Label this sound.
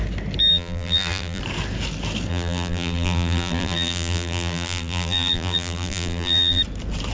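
pinpointer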